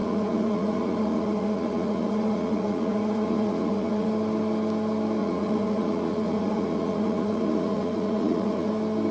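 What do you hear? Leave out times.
A steady, even hum at one constant pitch.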